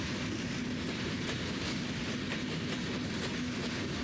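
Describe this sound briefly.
Bangladesh Railway intercity passenger coaches rolling past close by, their wheels clattering rhythmically over the rail joints over a steady rumble.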